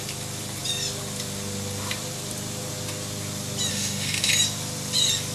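Small birds chirping in short calls a few times over a steady low hum, with a few faint clicks as the wire is worked by hand.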